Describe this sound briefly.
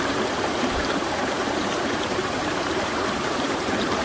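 Mountain stream rushing and splashing steadily over rocks in small cascades.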